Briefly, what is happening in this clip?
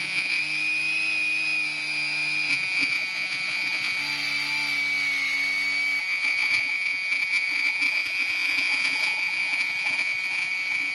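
Angle grinder with a polishing disc working a stainless steel bar. The motor's pitch drops as the disc bites in, holds steady for a long stretch.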